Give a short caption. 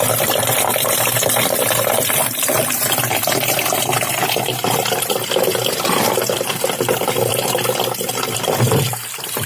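Spring water running from a spout into a plastic bottle held under it, a steady splashing pour.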